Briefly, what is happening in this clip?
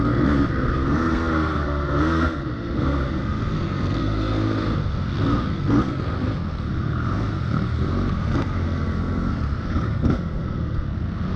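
Dirt bike engine revving up and down again and again as the bike is ridden along a rough trail, heard from on board.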